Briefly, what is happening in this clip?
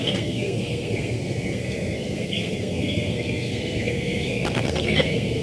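Foundry running: a steady buzzing hum with a held tone, and a dense, wavering high-pitched warble above it that sounds like a tornado siren.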